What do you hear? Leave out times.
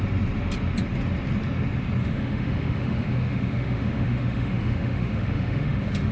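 Loader tractor's diesel engine running steadily, heard from inside the cab as the loader works.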